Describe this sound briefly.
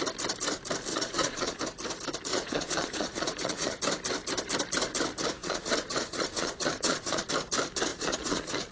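Large wire balloon whisk beating heavy cream in a stainless-steel bowl chilled over ice.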